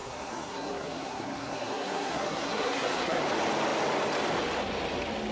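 Speedboat running on a river: engine and rushing water spray swelling to loudest about four seconds in, then easing off.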